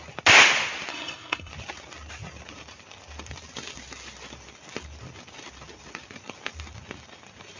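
A firecracker goes off with one loud, sharp bang less than half a second in, followed shortly by a smaller crack. After that only faint scattered crackling and fizzing from the burning fuse and sparks at the firecracker pile.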